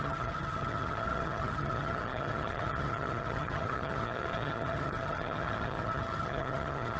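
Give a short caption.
Riding noise from a camera on a moving bicycle: wind and tyre rush with a steady whine.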